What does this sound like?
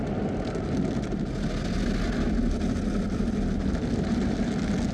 Soundscapes > Other
📍Car Wash 🔊 Soundscape 🌍 Romania
A unique recording of Car Wash Soundscape - Inside the car, somewhere in Romania 🗓️ Date: 13.07.2025 🎙️ Details: A dense sound recording taken during the automatic car wash process.
noise, ambiance, field-recording, ambient, wash, soundscape, car, car-wash, ambience